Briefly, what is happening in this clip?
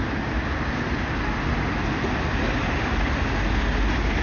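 Steady city street traffic noise: a continuous wash of road vehicles with a low rumble.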